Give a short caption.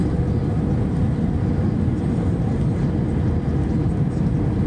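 Steady cabin noise inside an Airbus A319 descending on approach: a loud, even rumble of the CFM56 engines and the air rushing past the fuselage, with a steady hum running through it.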